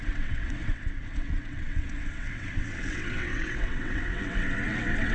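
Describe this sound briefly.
KTM SX 150 two-stroke single-cylinder engine racing on a dirt track, revving up and dropping back again and again as the rider shifts and throttles through the track.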